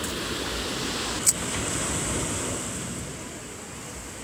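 Ocean surf washing onto the beach, a steady rush of noise, with one sharp click about a second in.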